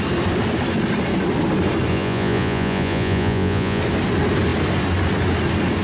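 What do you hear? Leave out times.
A freight train of tank cars rolling steadily past, its steel wheels clattering over the rails in a continuous loud rumble.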